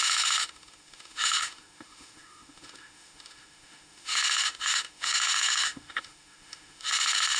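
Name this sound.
airsoft gun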